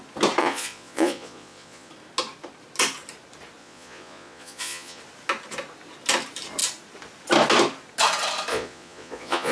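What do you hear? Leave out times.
Irregular clicks, taps and metallic clacks of hand work at a tennis racquet stringing machine, its clamps and tools handled while the string is finished off, with a few much louder clacks scattered through.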